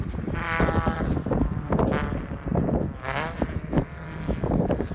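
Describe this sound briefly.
Touring car engines running hard past the trackside.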